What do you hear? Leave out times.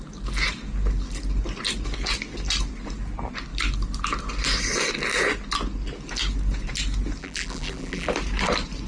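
Close-miked eating of boiled crab: irregular sharp cracks and snaps of crab shell being broken apart by hand, mixed with chewing and wet mouth sounds.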